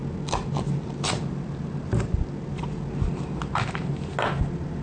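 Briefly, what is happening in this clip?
Plastic gachapon capsule being opened by hand: its sealing tape peeled off and the hard plastic halves pried apart, giving about five short clicks and scrapes.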